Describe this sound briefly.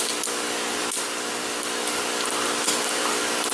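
Small, sharp metallic clicks of a steel hook pick working the pin stack of a Marks high-security cylinder lock under tension, about five clicks at uneven intervals, over a faint steady hum.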